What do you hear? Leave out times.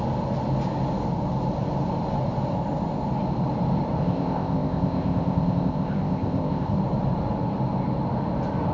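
Kyoto Municipal Subway Tozai Line train running through the tunnel, heard from inside the car: a steady loud rumble of wheels and running gear with a faint high steady whine.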